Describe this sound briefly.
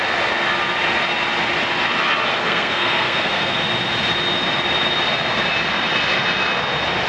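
Airbus A320 jet engines at takeoff thrust during the takeoff roll: a loud, steady roar with a high whine.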